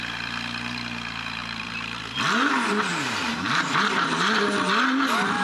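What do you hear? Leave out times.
Ferrari 296 GTB's twin-turbo V6 running steadily at low revs.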